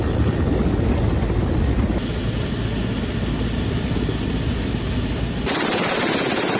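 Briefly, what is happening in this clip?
Military transport helicopters running on the ground with rotors turning.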